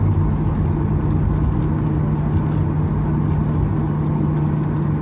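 Cabin noise of a Ryanair Boeing 737-800 on the ground: the jet engines run at low thrust, giving a steady hum over a low rumble that neither rises nor builds.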